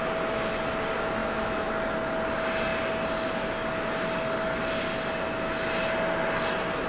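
Airbus A350-941 airliner's Rolls-Royce Trent XWB turbofans running at approach power as it flares low over the runway to land: a steady jet rush with a steady whine.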